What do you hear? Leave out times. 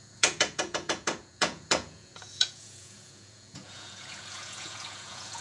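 A wooden spoon knocks about a dozen times in quick succession against a stainless steel pot.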